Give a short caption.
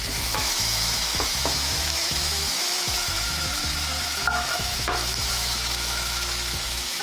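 Tofu cubes sizzling in vegetable oil in a non-stick frying pan, with light taps and scrapes of a wooden spatula as the cubes are turned and lifted out.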